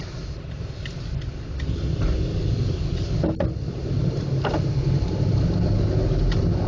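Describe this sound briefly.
Scattered sharp clicks and knocks of plastic parts as an HP LaserJet 100 Color MFP M175nw imaging drum unit is handled and worked apart by hand.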